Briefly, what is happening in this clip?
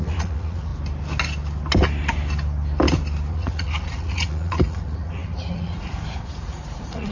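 A hand fork scraping and digging compost out of the bottom hatch of a plastic compost bin.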